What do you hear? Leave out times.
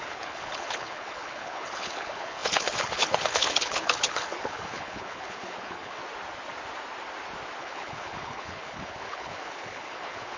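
Creek water splashing and sloshing, with gravel rattling, as hands dig under a rock and swirl a plastic gold pan in a shallow stream.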